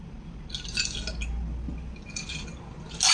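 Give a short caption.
Soft swallowing gulps of iced apple juice drunk from a glass.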